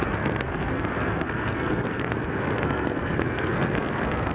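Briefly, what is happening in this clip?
Motorcycle, a Yamaha TDM, cruising at a steady road speed, heard from a bike-mounted action camera: heavy wind rush on the microphone mixed with engine and tyre noise.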